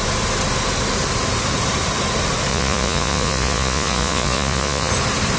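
Diesel engines of heavy construction machinery, a mobile crane and work trucks, idling steadily as a low, even drone.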